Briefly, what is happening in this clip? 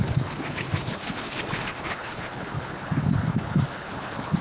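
Goat kids' small hooves pattering and clicking on sand and grass as they run.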